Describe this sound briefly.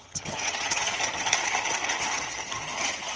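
Battery-powered toy train engine running around a plastic track, its motor and gears giving a steady whirring rattle. A few clicks come first.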